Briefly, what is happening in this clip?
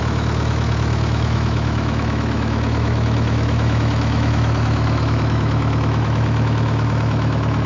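Heden 840 forklift engine idling steadily, with a knocking edge.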